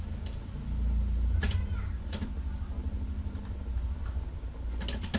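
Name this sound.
background hum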